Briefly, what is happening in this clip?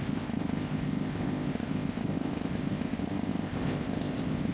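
Kitten purring, a faint steady low rumble, with a few faint ticks.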